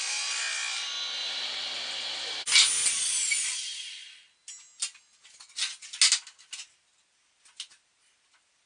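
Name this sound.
table saw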